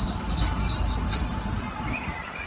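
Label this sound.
bird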